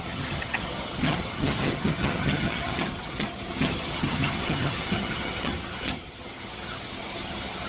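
Hiroshima Electric Railway 1000-series (Green Mover LEX) low-floor tram passing close by, its wheels knocking irregularly over the rail joints. The clatter stops about six seconds in, leaving a steady background noise.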